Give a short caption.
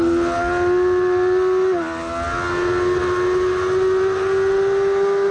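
Yamaha R6 inline-four sport bike engine screaming near the top of its rev range at racing speed. Its pitch sags and climbs through the corners.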